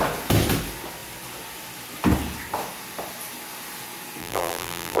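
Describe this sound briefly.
Sharp knocks and thumps on a wooden staircase as cardboard boxes are handled.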